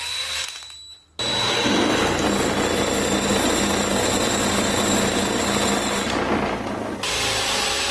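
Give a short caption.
Cordless drill whirring, its pitch rising as it spins up.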